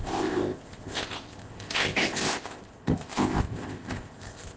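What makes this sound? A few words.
packing tape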